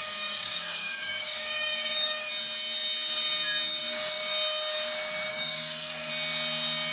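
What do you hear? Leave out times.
Trim router spindle on a homemade CNC machine running with a steady high whine as it cuts a letter outline into a board. Under it, the machine's stepper motors hum in low tones that shift pitch in steps as the axes move.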